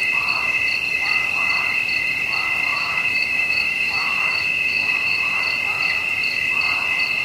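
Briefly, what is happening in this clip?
Evening chorus of crickets trilling steadily and high.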